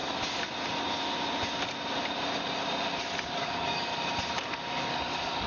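Semi-automatic rotary tube filling and sealing machine running: a steady mechanical hum with several held tones, broken by irregular sharp clicks from its moving parts.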